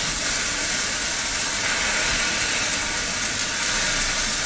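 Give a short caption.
Venison frying in a hot pan on a gas stove, with a steady sizzle throughout.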